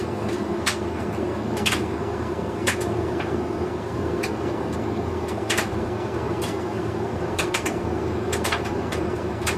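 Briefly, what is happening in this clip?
Hoover Link X Care HLX C10DRGR condenser dryer running a Lingerie cycle: a steady hum from the turning drum and fan.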